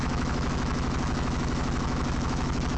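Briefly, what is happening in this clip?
Boat's inboard engine, a red stationary diesel mounted in the cabin, running at a steady speed with a loud, even, fast chugging.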